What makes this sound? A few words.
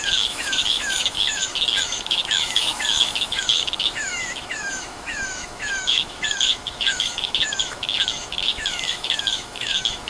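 chirping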